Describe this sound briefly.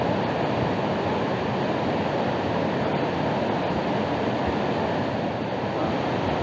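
Rushing river water of whitewater rapids heard from a raft, a steady, muffled rush.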